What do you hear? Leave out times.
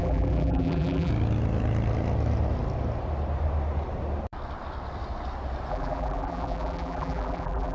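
Steady highway traffic from passing cars and semi-trucks: tyre noise and engine drone.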